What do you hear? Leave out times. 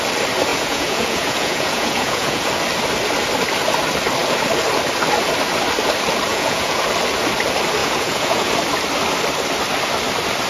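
Small rocky stream and cascade, water rushing steadily over stones.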